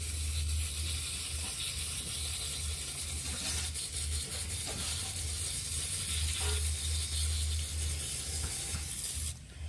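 Steady hiss of running water as plant roots are rinsed in a basin. It cuts off suddenly near the end.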